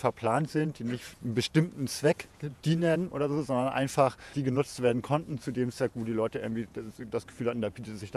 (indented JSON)
{
  "description": "ungeordnete und glatte flächen im öffentlichen raum. eine grosse rasenfläche ist zu einer baustelle geworden...",
  "latitude": "53.52",
  "longitude": "9.98",
  "altitude": "1",
  "timezone": "Europe/Berlin"
}